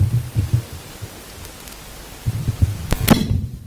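Handling noise on a handheld microphone: irregular dull thumps and bumps, ending in one sharp click near the end.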